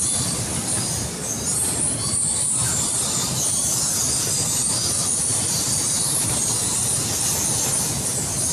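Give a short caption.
A colony of cave bats chittering: a dense, continuous high-pitched twittering of many overlapping calls.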